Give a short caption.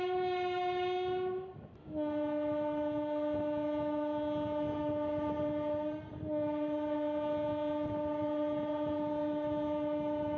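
Locomotive horn of a moving Indian Railways express.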